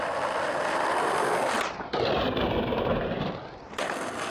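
Skateboard wheels rolling on asphalt, growing louder, then a sharp clack of the board about one and a half seconds in and a loud rough scraping stretch as the board works the concrete ledge. A second clack comes about three and a half seconds in as the board lands, and the wheels roll on.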